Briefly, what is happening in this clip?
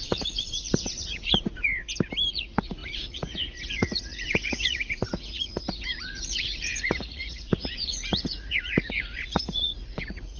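Small birds chirping steadily in a lively chorus.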